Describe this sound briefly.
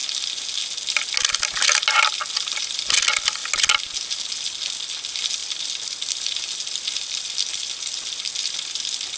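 Steady underwater crackling hiss, sizzle-like.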